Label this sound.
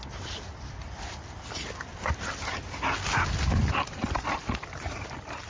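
dog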